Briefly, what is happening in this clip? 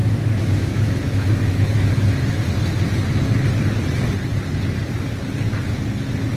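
Steady drone of running machinery: a low engine-like hum holding a constant pitch, under an even hiss.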